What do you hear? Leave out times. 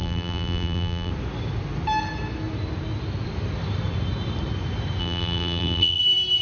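Street traffic rumbling, with vehicle horns honking.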